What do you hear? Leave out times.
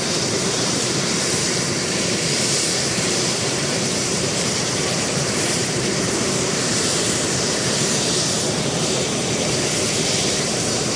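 UH-60J Black Hawk helicopter running on the ground with its rotors turning: steady turbine whine over the rotor noise.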